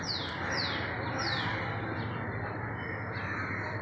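A bird calling a quick run of short, high notes that each fall in pitch, four of them about half a second apart in the first second and a half, over steady background noise.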